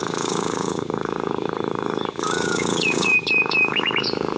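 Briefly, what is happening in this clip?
A cat purring steadily.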